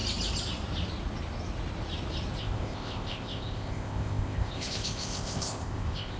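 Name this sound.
bird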